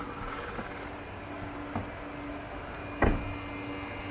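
Getting out of a parked car: a car door shuts with a single thump about three seconds in, over a faint steady tone.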